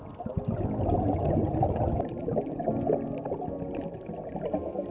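Underwater bubbling and gurgling from a scuba diver's exhaled bubbles, an irregular low bubbling that swells about half a second in.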